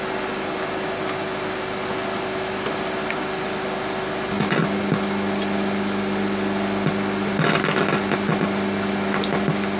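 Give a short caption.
A Graetz Komtess 811 valve radio, switched on, puts out a steady mains hum.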